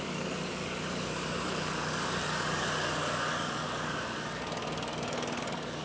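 Engine of a commercial stand-on lawn mower running steadily as the mower drives along pavement, loudest about halfway through as it passes close.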